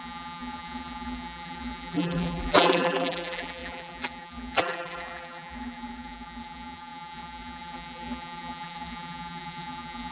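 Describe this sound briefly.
Softballs smacking into a leather catcher's mitt, about seven sharp pops with short echoing tails, a few with a lighter knock just before. A steady electrical hum runs underneath.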